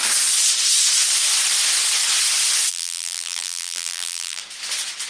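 Heavy-duty aluminium foil being pulled off the roll and handled: a steady crinkling rustle for about four seconds, then breaking into uneven rustles with a sharp crack near the end.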